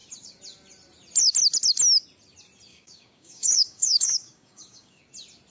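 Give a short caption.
White-eye (pleci) singing in the 'ngalas' style.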